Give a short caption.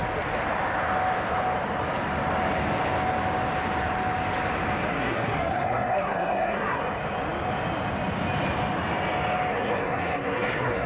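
Airbus A380-861 airliner on low final approach, its four Engine Alliance GP7200 turbofans running as it passes overhead.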